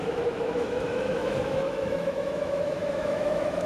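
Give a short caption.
MTR C-Train electric multiple unit heard from inside the car while it runs alongside a platform: a steady electric traction whine that rises gently in pitch, over the rumble of wheels on the track.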